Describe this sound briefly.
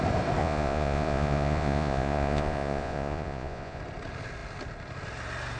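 BMW F900R parallel-twin engine running under way with wind and road noise.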